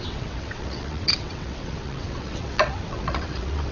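A few faint clicks of small parts being handled at a motorcycle tyre's valve stem: a valve cap and a dial tyre-pressure gauge being brought to the valve for a pressure check.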